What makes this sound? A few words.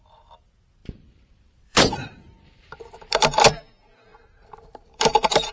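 rifle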